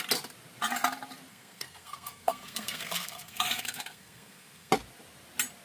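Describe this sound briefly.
Camp cookware and cutlery being handled: a scattered series of clinks and clatters, some briefly ringing.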